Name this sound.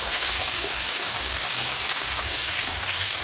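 trickling water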